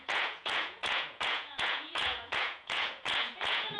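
Hands clapping together in a steady, even rhythm, about three claps a second.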